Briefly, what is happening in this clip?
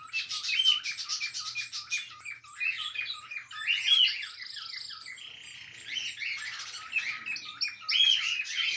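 A flock of cockatiels chattering: a dense, unbroken mass of chirps and squawks from many birds at once.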